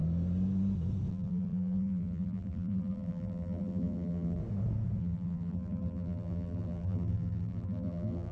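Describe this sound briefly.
Motorcycle engine heard from the rider's seat, with road and wind noise.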